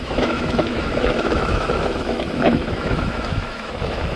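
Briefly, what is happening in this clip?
YT Capra mountain bike descending a dirt forest trail, heard from a camera mounted on the bike: tyres rolling over dirt and roots, the frame and parts rattling over bumps, and wind on the microphone. A high buzz comes and goes throughout.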